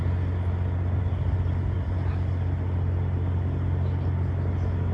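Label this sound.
mechanical rumble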